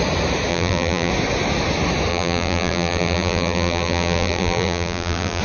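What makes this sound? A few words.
stream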